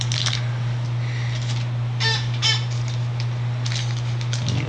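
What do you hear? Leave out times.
Trading-card packaging crinkling and clicking in several short bouts as it is handled and opened, over a steady low hum.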